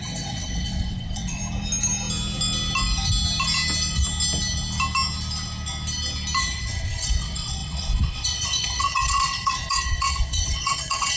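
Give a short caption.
Several livestock bells on grazing goats clink and ring irregularly, overlapping one another.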